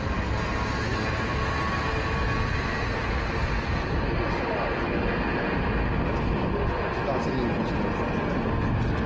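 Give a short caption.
Busy street ambience.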